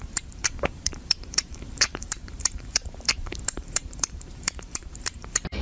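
Cat sucking on a feeding bottle: quick wet smacking clicks, about three or four a second, stopping abruptly near the end.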